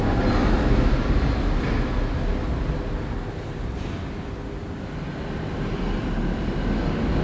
Quiet passage way ambience
early evening in a Prague passage way.